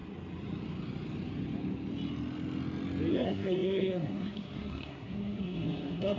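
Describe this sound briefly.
Road traffic running past: motorcycle and other vehicle engines.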